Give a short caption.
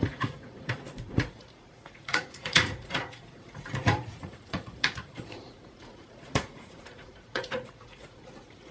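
Irregular clicks, taps and light knocks, with scuffing, as a Dell Optiplex 5050 SFF motherboard and its steel chassis are handled with gloved hands.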